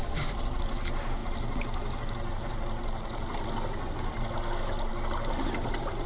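Water lapping and trickling against a small boat's hull, over a steady low rumble.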